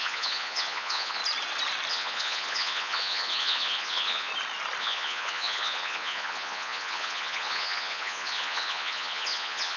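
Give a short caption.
River water rushing steadily over a shallow riffle, with small birds singing in quick repeated chirps in several spells over it.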